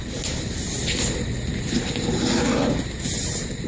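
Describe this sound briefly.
A sheet of paper crackling and rustling as it is folded and creased by hand.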